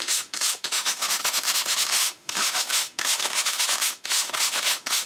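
Hand sanding along the edge of a decoupaged wooden cutout with a sanding pad: quick back-and-forth scratchy strokes, several a second, with a few short pauses. The sanding is taking off the excess decoupage paper that overhangs the edge.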